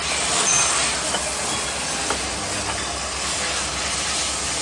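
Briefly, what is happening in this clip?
Multi-spindle drilling machine running steadily in an aluminium workshop, with a few sharp clicks as drilled aluminium motorcycle hubs are handled.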